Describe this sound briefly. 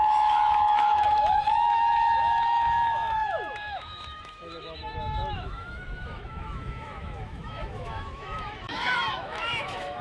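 Spectators yelling during a play.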